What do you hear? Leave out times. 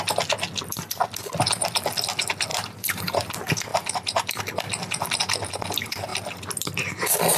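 Close-miked mukbang eating sounds: a person biting into and chewing a grilled sausage and instant noodles, a steady run of quick sharp mouth clicks and chewing strokes.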